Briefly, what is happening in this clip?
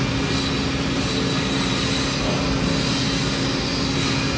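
TIG welding on a stainless steel schedule 10 pipe: a steady low hum with the hiss of the arc.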